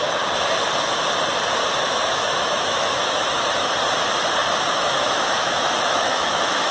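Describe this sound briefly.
Whitewater rapids of a creek running high after days of rain: a steady, even rush of water.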